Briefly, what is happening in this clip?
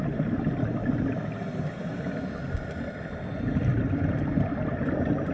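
Scuba diver breathing through a regulator underwater.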